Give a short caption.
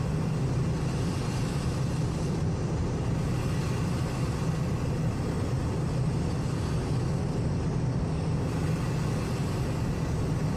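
Steady cabin noise of an Audi A6 2.0 TDI ultra holding about 250 km/h: wind and tyre rush over a low drone from the four-cylinder diesel, level and unchanging in pitch throughout.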